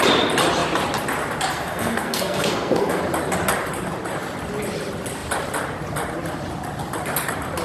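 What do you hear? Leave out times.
Table tennis ball struck by paddles and bouncing on a STIGA Expert table in quick clicking rallies, with pauses between points.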